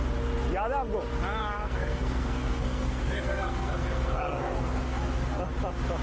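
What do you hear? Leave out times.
A man talking, in a language the speech recogniser did not write down, over a steady low rumble of street traffic and wind on the microphone.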